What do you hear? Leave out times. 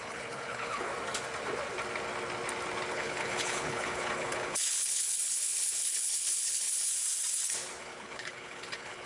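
Milling machine spindle running while an end mill cuts a groove into a round metal part: a steady hum under a rough cutting noise.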